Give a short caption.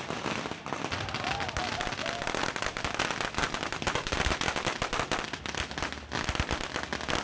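Firecrackers and fireworks going off on the street in rapid, dense crackling strings with scattered sharper bangs.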